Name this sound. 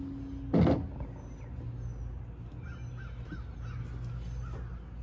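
power drill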